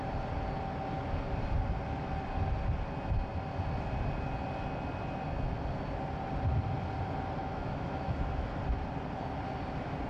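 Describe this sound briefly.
Steady machinery hum with several high, steady whining tones, over an irregular low rumble.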